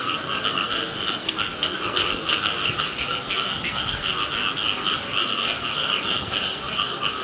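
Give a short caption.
Dense chorus of many frogs calling together: a steady mass of rapid, pulsing croaks at a higher and a lower pitch.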